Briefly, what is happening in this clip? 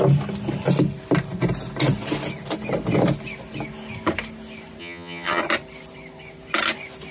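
Irregular sharp metal clicks and knocks as bolts are fed through a steel punch-bag wall bracket into a wooden door and the bracket is handled.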